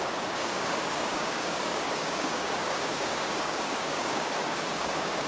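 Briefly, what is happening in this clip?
Fast-flowing river current rushing steadily, an even, unbroken wash of water noise.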